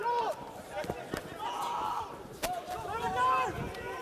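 Rugby players shouting short calls over a ruck, with a few sharp knocks in between.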